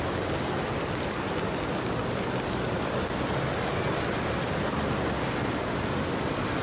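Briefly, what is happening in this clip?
Off-road SUV engine running at low revs as the vehicle crawls up a rocky track, faint under a steady hiss, getting louder as it comes closer.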